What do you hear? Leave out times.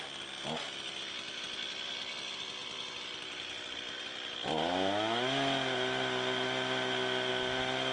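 Gas chainsaw cutting dead branches high in a tree.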